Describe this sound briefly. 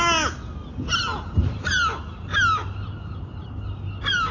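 Crow cawing.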